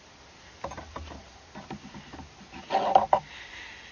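Light handling noises at a workbench: scattered faint clicks and knocks, then a brief louder scrape about three seconds in. No power tool is running.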